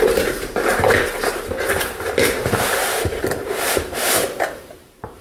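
Tall cardboard product box being opened by hand: the top flap pulled up, with rustling, scraping and small knocks of card. It stops abruptly about four and a half seconds in.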